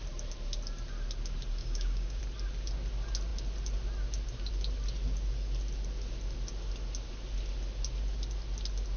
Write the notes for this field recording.
...sounds from throughout this long narrow valley reach the mics placed in a concrete box irrigation channel...a coughing dog, rooster and wind through nearby fur trees...spacially interesting...